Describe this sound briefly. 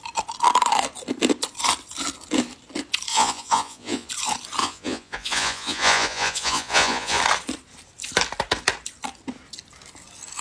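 Hard crushed ice being bitten and chewed, crunching in clusters of sharp strokes.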